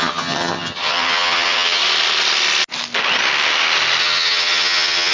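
Electric jigsaw cutting through aluminum channel: a steady, high-pitched rasping buzz, broken by a short gap about two and a half seconds in.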